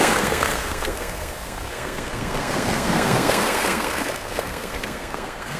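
Steady rush of sea water and wind aboard a sailing catamaran under way.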